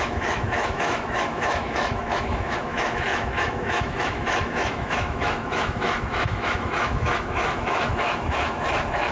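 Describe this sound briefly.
Handheld butane torch hissing.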